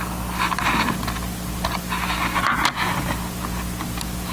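Scattered clicks and light rattling from a laptop's keyboard and mouse as a drawing is zoomed and scrolled, with one sharp click about two and a half seconds in. A steady low electrical hum runs underneath.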